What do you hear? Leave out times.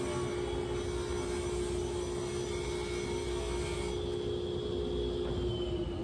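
Table saw ripping a thin, flexible plywood panel.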